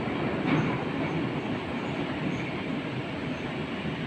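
Interior noise of an 81-722.1 metro car running between stations: a steady rumble of wheels on rail, with one faint clack about a second in.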